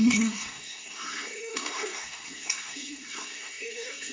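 Shallow floodwater flowing steadily, with a few light knocks. A short voice-like hum sounds near the start and again near the end.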